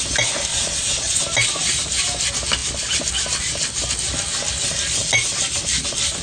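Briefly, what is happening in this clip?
Foam ink blending tool rubbed over paper, a steady soft scrubbing as distress ink is worked in to age the paper.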